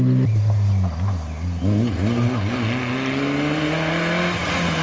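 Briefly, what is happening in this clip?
Peugeot 106 rally car's engine revving hard on a stage, its pitch climbing and dropping repeatedly as it shifts gears and lifts for corners.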